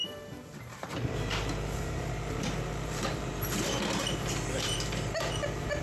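Paper towel rustling and the roll rattling on its holder as a cat paws and pulls sheets off it, over a steady low hum that sets in about a second in. A few short, evenly spaced ticks near the end.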